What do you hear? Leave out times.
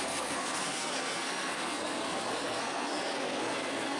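Autorack cars of a long freight train rolling past close by: a steady, loud noise of steel wheels on rail, with a steady humming tone running under it.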